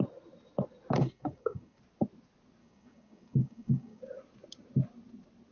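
About ten soft, short knocks and taps at irregular spacing, clustered in the first two seconds with a few more later, over a faint steady hum; no speech.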